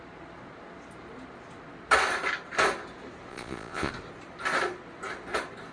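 Wire cooking racks clinking and rattling against the metal pot of an indoor electric smoker as they are set back in: a quiet start, then an irregular run of metallic clanks from about one and a half seconds in.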